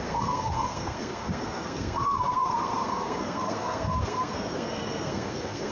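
Infant macaque calling in faint, wavering high coos: three drawn-out cries, the middle one the longest, with a couple of soft low thumps between them.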